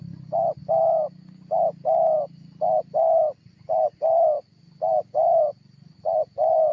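Dove cooing: six repeats of a short coo followed by a longer coo, about one pair a second, stopping about six and a half seconds in. A faint steady high whine runs underneath.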